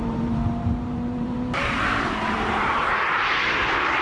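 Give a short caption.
Stage 2 remapped Audi RS3's turbocharged five-cylinder engine through a sports exhaust.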